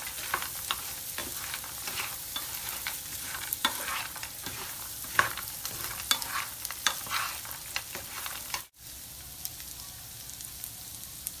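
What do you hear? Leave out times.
Sauce sizzling in a nonstick frying pan while a wooden spatula stirs and scrapes it, with many sharp clicks of the spatula against the pan; later, cubes of fried tofu are tossed in the hot sauce.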